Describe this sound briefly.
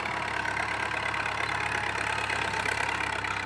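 Farm tractor's diesel engine running while it grades freshly dug soil with a front dozer blade, pulling a disc plough behind. The engine note swells and eases as it works.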